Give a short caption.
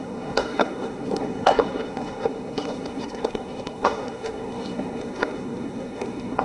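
Scattered light clicks and taps of a plastic headlight mask being handled and pressed into place on a motorcycle's front.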